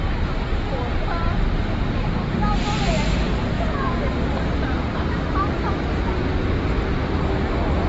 walking on the Road, Traffic Sound, Very many people traveling to the park direction
Please turn up the volume a little. Binaural recordings, Sony PCM D100+ Soundman OKM II